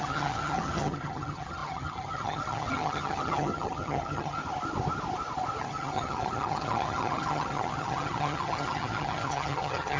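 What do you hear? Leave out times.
Fire truck siren sounding a rapid, unbroken warble, over a low engine rumble.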